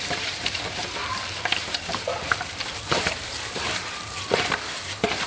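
A gloved hand stirring beaten egg in an aluminium bowl: wet sloshing with scattered, irregular small clicks and scrapes against the metal.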